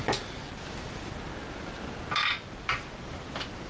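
A few sharp metallic clicks and a short scrape as tools are picked up and handled on a soldering bench, with a louder scrape about two and a half seconds in.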